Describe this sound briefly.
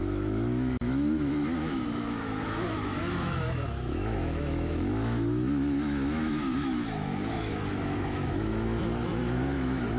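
Dirt bike engine being ridden hard, heard from on the bike: its pitch climbs and drops over and over as the throttle is opened and closed and the gears change.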